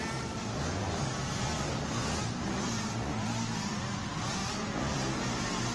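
Several youth racing quads (ATVs) revving as they race around a dirt track. Their engines overlap, each rising and falling in pitch as the riders get on and off the throttle.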